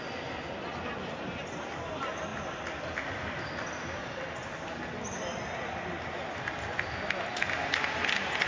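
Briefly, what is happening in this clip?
Crowd voices in a sports hall.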